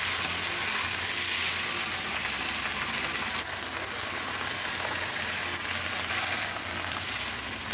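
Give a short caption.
Chinese leafy greens and garlic stir-frying in hot oil in a stainless honeycomb wok, turned with a silicone spatula.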